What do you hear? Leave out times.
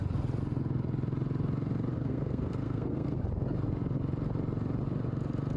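Motorcycle engine running steadily while being ridden.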